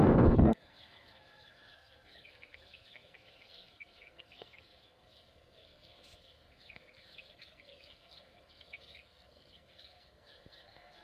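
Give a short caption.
Many small birds chirping busily over a faint, steady rush of floodwater.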